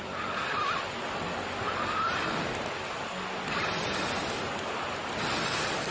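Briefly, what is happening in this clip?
Steady rush of a flowing river.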